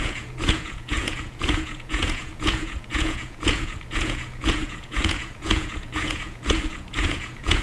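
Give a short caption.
Wooden stegosaurus kit automaton walking.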